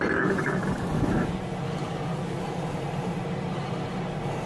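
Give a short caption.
Stainless steel cookware clattering on a gas stovetop: a quick run of about eight light taps.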